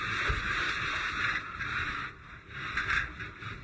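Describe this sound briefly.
Fire hose nozzle flowing water.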